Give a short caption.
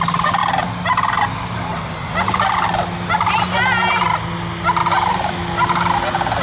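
Large birds give a series of short, rough, rolling calls over the steady drone of a radio-controlled Ultimate AMR 60 biplane's motor and propeller as it hovers.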